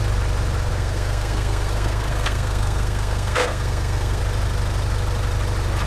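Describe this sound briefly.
Honda Integra DC2 engine idling at low revs while the car creeps into a parking spot.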